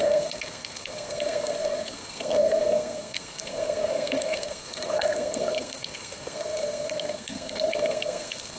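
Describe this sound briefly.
Underwater sound.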